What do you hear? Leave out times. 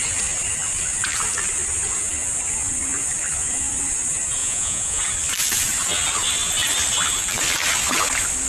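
Insects buzzing in a steady high drone, with light clicks as a frog lure is worked across the water.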